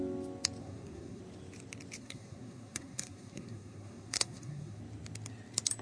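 Scattered small, sharp clicks and taps of tweezers and a small screwdriver on the metal brackets and connectors inside an opened iPhone, a few at a time with pauses between.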